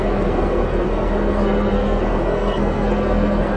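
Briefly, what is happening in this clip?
Jeep Wrangler engines idling with a steady hum.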